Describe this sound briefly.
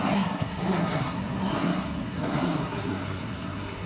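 Aircrete foam generator discharging foam through its wand, with irregular hissing and sputtering of air and foaming solution.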